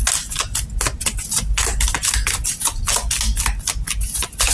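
A deck of cards being shuffled by hand: a quick, irregular run of short card flicks and snaps, several a second.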